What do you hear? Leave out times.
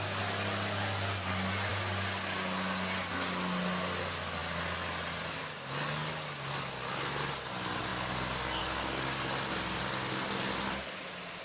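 Heavy diesel engine of a loaded log truck working hard, its pitch rising and falling as it revs under load.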